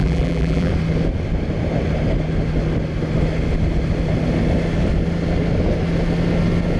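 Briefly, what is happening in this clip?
Motorcycle engine running at a steady cruising pitch under heavy wind noise on the microphone.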